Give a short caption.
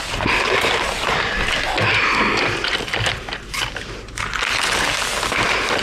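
Rustling and crinkling handling noise with many scattered light clicks and knocks, irregular throughout, with no steady tone or rhythm.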